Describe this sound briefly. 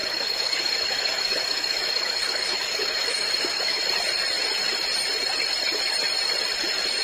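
Steady tropical-forest ambience: a constant rushing like a nearby stream, with a steady high drone from insects.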